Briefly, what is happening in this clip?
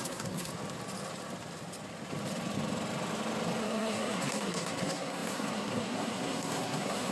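Golf cart motor humming steadily as the cart drives over a bumpy dirt track, with scattered rattles and knocks from the bumps.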